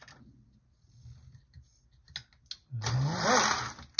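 HO-scale model electric locomotive running on test track, its motor and gear train whirring with a faint hum and a few clicks. About three seconds in the whir gets loud and rises in pitch for about a second. It is a hesitant, noisy run from a motor and gears that look dry.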